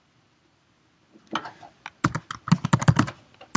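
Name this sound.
keyboard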